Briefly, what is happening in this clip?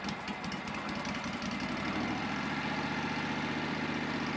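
Wood-Mizer LT15 Wide band sawmill running, its engine driving the band blade through a small log.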